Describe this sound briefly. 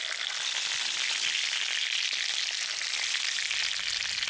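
Thick T-bone steak searing in a cast-iron skillet.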